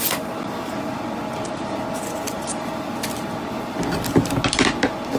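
Craft supplies handled on a desk: one small click about half a second in, then a quick cluster of sharp clicks and taps near the end, over a steady low hum.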